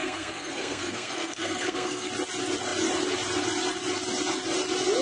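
Nakamura-Tome TW-20 CNC lathe machining under flood coolant: a steady hiss of coolant spraying over the cutting tool and workpiece, with a steady machine hum beneath. It gets a little louder from about two and a half seconds in.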